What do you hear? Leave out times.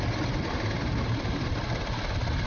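Motorcycle engine running steadily at low road speed, mixed with wind and road noise on the microphone.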